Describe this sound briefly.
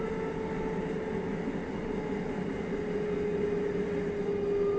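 Interior running sound of a JR Hokkaido 733 series electric multiple unit: a steady rumble of wheels on rail with the traction motor and inverter whine slowly falling in pitch as the train slows on approach to a station stop.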